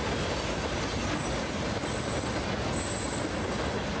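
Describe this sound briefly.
Freight train of open gondola wagons rolling past at close range, loud and steady, with short high wheel squeals a few times.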